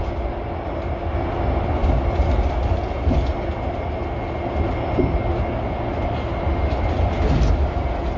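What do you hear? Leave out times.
Cabin noise of a Mercedes-Benz eCitaro G articulated electric bus under way: a steady low rumble of tyres and chassis with a faint steady high tone, and a few short knocks and rattles as it rides over the road.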